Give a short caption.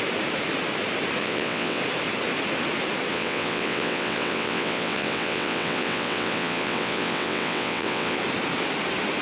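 Iguazu Falls' cascades: a loud, steady rush of falling water.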